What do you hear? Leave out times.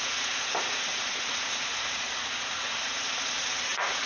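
Shrimp and diced vegetables sizzling steadily in a hot cast-iron skillet, with a few sharp taps of a spatula against the pan.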